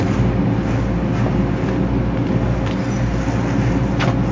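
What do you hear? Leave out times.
A vehicle engine idling steadily, with a few sharp knocks over it.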